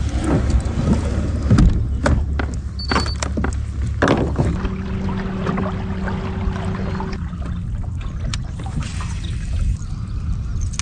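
Water lapping and trickling against a plastic fishing kayak's hull, with scattered clicks and knocks of handled gear. A steady hum runs for a couple of seconds near the middle.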